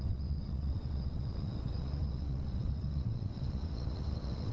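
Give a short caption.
Steady low rumble of wind and road noise from a car driving along a country lane, heard from a roof-mounted camera, with a steady high-pitched whine over it.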